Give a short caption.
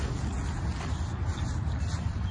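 Outdoor ambience dominated by a steady, uneven low rumble of wind on the microphone.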